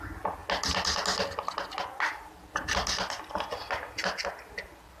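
Plastic spoon stirring white glue and water in a plastic bowl: quick, irregular clicks and taps of the spoon against the bowl, coming in bunches.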